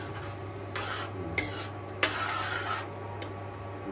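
A cooking utensil stirring and scraping food in a pot of pulao: two longer scrapes, the second starting with a sharp clink.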